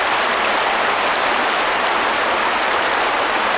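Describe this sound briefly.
Shallow creek water rushing steadily over a flat rock shoal.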